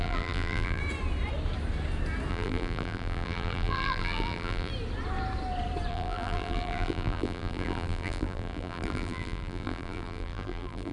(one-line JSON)
{"title": "cologne, oberlaender wall, kita", "date": "2008-06-20 14:19:00", "description": "soundmap nrw/ sound in public spaces - in & outdoor nearfield recordings", "latitude": "50.92", "longitude": "6.97", "altitude": "52", "timezone": "Europe/Berlin"}